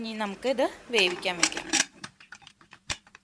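A woman speaks briefly, then a pressure cooker's lid and weight are handled: a run of short metal clicks and knocks, the two loudest about half a second apart near the end, as the cooker is closed and its weight set on the vent.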